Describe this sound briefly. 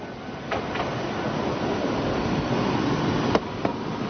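Iyotetsu city tram running along the track and passing close below, a rumble that grows louder, with scattered sharp clicks of its wheels over the rails.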